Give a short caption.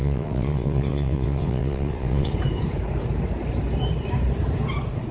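Steady low rumble of street traffic and engines, with a few short horn toots and brief snatches of voices.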